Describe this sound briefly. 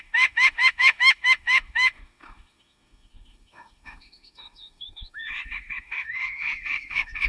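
Peregrine falcons calling.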